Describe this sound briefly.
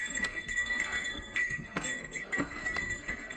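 Mountain bike rattling and knocking over a rocky dirt trail.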